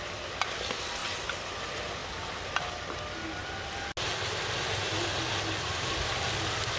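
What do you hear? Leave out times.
Pork ribs sizzling as they stir-fry in a steel wok, with a spatula scraping and clicking against the pan.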